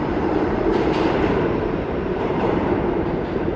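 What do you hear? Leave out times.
New York City subway train running through a station.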